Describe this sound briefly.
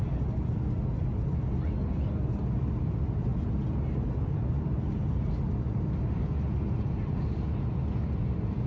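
Steady cabin noise of an Airbus A330 climbing after takeoff: its Rolls-Royce Trent 700 turbofans running at high power, with rushing air, heaviest in the low range.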